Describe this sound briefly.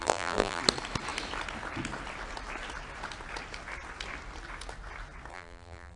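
Audience applauding.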